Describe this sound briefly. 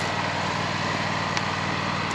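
An engine running steadily at an even idle.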